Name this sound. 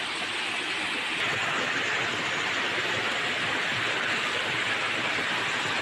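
waterfall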